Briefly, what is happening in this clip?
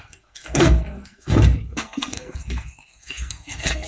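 Handling noises from working on a CRT television: scattered clicks, taps and rustling as wires and the picture tube's anode lead are moved against the tube.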